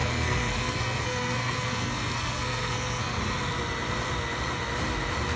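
Electric rotary polisher running at a steady speed with a constant motor whine, buffing compound into a boat's gel coat.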